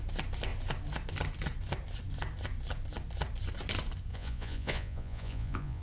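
A tarot deck being shuffled by hand: a rapid, steady run of card flicks and riffles that thins out near the end.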